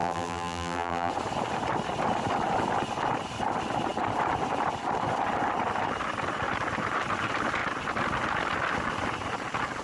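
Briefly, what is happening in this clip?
Motorboat engine running under way, with wind buffeting the microphone.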